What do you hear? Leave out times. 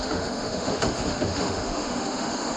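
Scale RC crawler driving off-road: its 540 45T brushed motor and gear drivetrain running, with tyres churning through muddy water.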